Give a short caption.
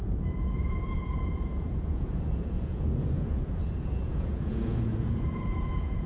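Enclosed autorack freight cars rolling past close by, a steady heavy rumble of steel wheels on rail.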